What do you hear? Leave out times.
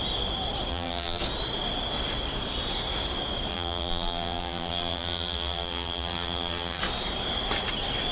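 A steady, high-pitched insect chorus trilling without a break, over a low rumble of background noise.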